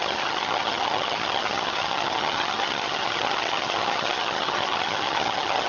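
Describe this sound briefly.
Water running steadily and splashing into a small pond: an even rush that does not change.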